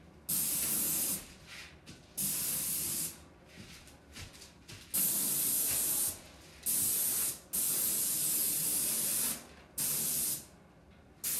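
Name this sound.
paint sprayer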